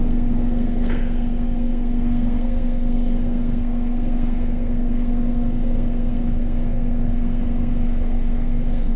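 Interior running noise of an SMRT Kawasaki C151 train car: a loud, steady low hum over wheel and track rumble, with a brief higher squeal about a second in. Near the end the hum cuts out and the overall noise drops sharply.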